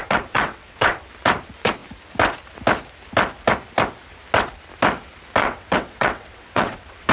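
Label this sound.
tools on rock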